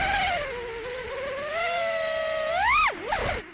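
4-inch FPV quadcopter's brushless motors (2203 3450kv) and Gemfan 4052 props whining, the pitch sagging and holding, then a sharp throttle punch about two and a half seconds in, a quick chop and a short blip before the motors drop low near the end. Heard from the camera mounted on the quad, with a low rumble of wind under the whine.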